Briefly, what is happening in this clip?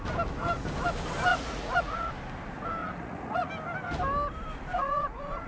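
A flock of Canada geese honking, many short calls overlapping in quick succession.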